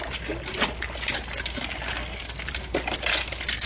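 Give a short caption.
Large glass jar of water and sediment shaken by hand to mix the sediment through the water.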